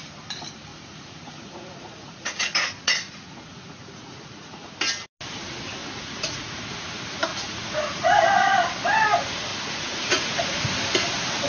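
Beef frying and sizzling in a wok while a metal spatula stirs and scrapes it, the sizzle building over the second half. A rooster crows about eight and a half seconds in, and there are a few light taps earlier on.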